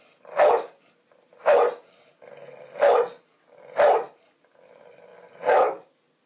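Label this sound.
dog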